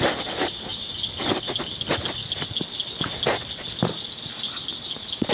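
Small clicks, taps and rustles of hands joining an airsoft electric gun's battery connector to its wiring, the sharpest click about five seconds in. A steady high-pitched whine runs underneath.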